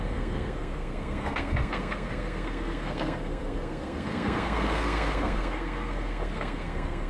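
Off-road vehicle driving slowly over a rutted dirt trail: the engine runs low and steady while the body knocks and rattles over the bumps a few times. A swell of hiss comes and goes around five seconds in.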